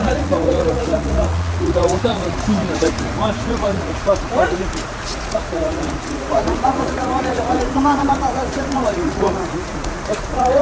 Thalgau, Austria - Walking with refugees I
A group of refugees during a walk from their camp to a church community for an afternoon coffee. This is a regular activity initiated by local volunteers when the first refugees arrived to Thalgau in summer 2015. At the beginning it was mainly Syrians, most of whom meanwhile got asylum and moved to other places, mainly Vienna. The ones remaining are mostly men from Afghanistan and Iraq, who recently got joined by a group from Northern Africa. According to Austria’s current asylum policy they barely have a chance to receive asylum, nevertheless the decision procedure including several interviews often takes more than a year. If they are lucky, though, they might receive subsidiary protection. Despite their everyday being dertermined by uncertainty concerning their future, they try to keep hope alive also for their families often waiting far away to join them some day.
During the last year, the image of refugees walking at the roadside became sort of a commonplace in Austria.